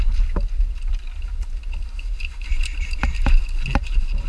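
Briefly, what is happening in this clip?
Irregular knocks and scuffs of movement over a steady low rumble.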